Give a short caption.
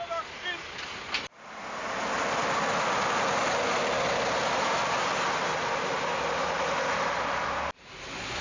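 DAF XF diesel trucks pulling tipper trailers driving past close by, engines running with tyre noise, in several short segments that start and stop abruptly.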